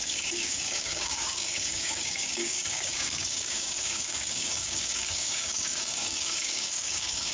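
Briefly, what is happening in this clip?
Butter boiling down into ghee in a steel pan: a steady, even frothy sizzle, with a few faint taps of a steel ladle stirring. The foam is still bubbling, so the ghee is not yet done.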